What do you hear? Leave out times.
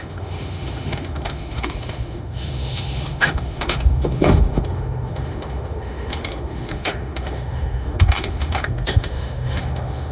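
Irregular metallic clicks and clinks of hand tools on the spark plugs in a car's engine bay, with a faint low hum underneath.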